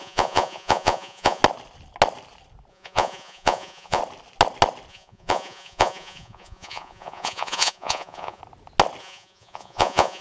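Semi-automatic pistol firing rapid strings of sharp shots, often in quick pairs, about twenty in all, with a lull of about three seconds after the middle before a final pair near the end.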